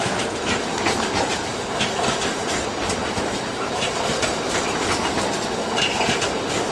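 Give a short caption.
Double-deck car-carrier wagons of a long train rolling past close by: a steady rumble of steel wheels on the rails, broken by repeated sharp clacks as the wheelsets pass.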